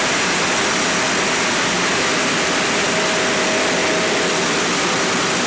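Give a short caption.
Web-fed printing press running at speed.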